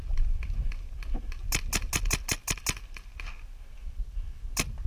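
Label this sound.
paintball marker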